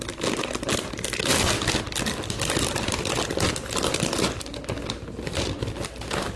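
Thin plastic wrapper of a Huggies baby wipes pack crinkling and crackling as fingers work at its top to open it, with a louder crackle about one and a half seconds in.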